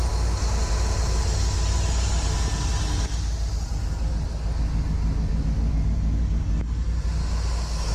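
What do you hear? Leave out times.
L79 327 small-block V8 of a 1965 Corvette idling steadily, heard close up from the engine bay.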